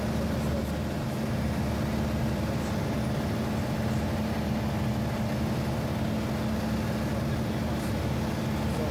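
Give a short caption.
Aircraft cabin noise: engines and airflow give a steady, loud drone with a constant low hum that does not change.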